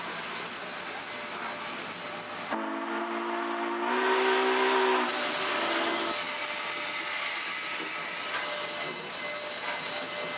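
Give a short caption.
Union Pacific 844 steam locomotive moving off with steam hissing throughout.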